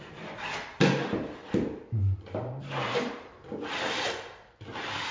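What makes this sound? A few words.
scraper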